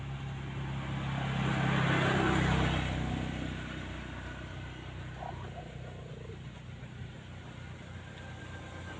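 An engine's steady low hum with a rushing noise that swells about one and a half seconds in and then fades.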